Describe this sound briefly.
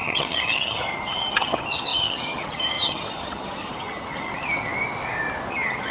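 Woodland birdsong chorus: many songbirds singing at once, with overlapping high chirps and rapid trills.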